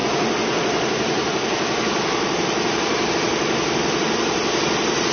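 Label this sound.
machine hum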